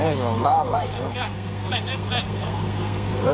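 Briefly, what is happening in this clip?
An engine idling.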